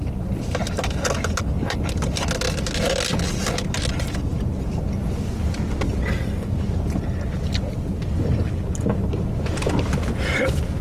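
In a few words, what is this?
coffee cup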